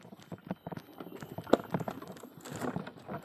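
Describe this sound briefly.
Steel wheelbarrow loaded with lumps of coagulated rubber being pushed over uneven ground littered with dry leaves and twigs: a dense, irregular run of knocks and rattles.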